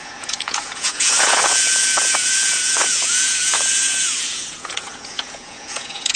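Electric finger file (a narrow belt sander) starting about one and a half seconds in and running for about three seconds with a steady whine that dips briefly three times as it bites, sanding down the end of the wooden hammer handle for a closer fit in the head. A few light knocks of the hammer head being handled come before and after.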